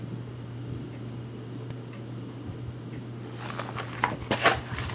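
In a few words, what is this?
paper handling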